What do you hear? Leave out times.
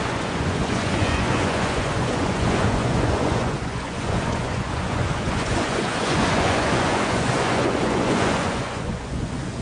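Small waves washing onto a sandy beach.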